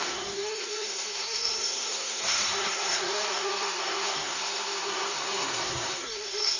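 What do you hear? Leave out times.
Goblin Aquavac 620 canister vacuum, fitted with a Vax motor, running loud with a steady whine while sucking shredded paper up its hose in repeated rushes, the whine rising slightly during some of them.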